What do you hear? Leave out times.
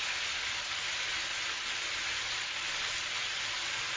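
Chicken pieces in spice paste sizzling in a steel wok: a steady frying hiss.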